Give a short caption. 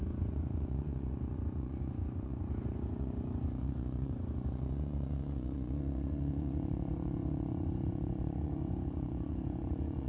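ATV engine running steadily at low revs as the quad wades through floodwater.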